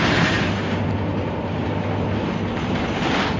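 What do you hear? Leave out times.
Heuliez GX 327 city bus under way.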